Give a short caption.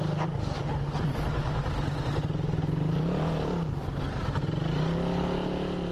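Suzuki Raider 150R's single-cylinder four-stroke engine on its stock exhaust, running steadily under light throttle while the bike is ridden. Its pitch dips and rises a few times as the throttle is eased off and reopened.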